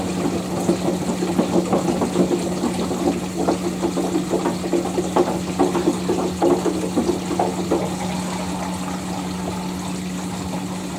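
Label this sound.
washing machine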